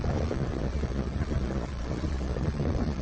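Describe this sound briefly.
Ford 400 V8 idling steadily with a low, even rumble through dual Flowmaster exhausts.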